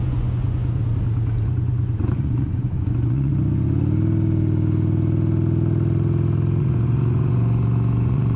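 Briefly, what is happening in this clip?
1996 Harley-Davidson XLH883 Sportster's air-cooled V-twin engine running under way.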